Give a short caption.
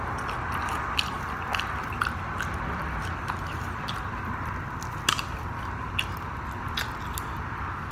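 Close-miked chewing of a mouthful of rice and red kidney beans, with scattered sharp wet mouth clicks and smacks.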